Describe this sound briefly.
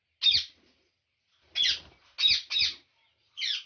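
Ringneck parakeets screeching.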